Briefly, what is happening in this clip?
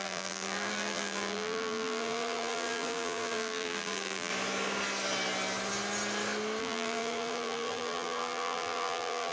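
Homemade sander built from a blender motor, running with wood pressed against its sandpaper: a steady motor whine over the hiss of sanding.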